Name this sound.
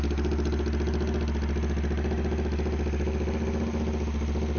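motorcycle engine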